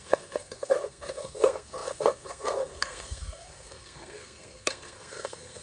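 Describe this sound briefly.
A steel spatula scraping and clacking against a steel pot as chicken is stir-fried in a thick spice paste, with the masala sizzling.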